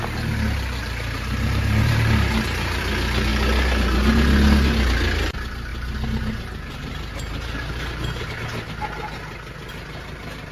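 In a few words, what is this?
truck engine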